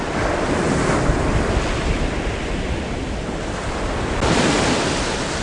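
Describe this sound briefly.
Small Mediterranean waves breaking and washing up a pebble beach.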